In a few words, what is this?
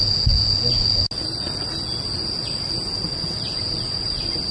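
insects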